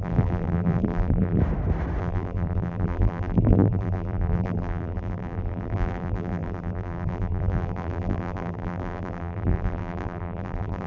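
Hurricane wind and heavy rain buffeting a vehicle driving on a soaked highway, with a steady low noise of wind, rain and tyres on wet road. A heavier thump comes about three and a half seconds in, and a smaller one near the end.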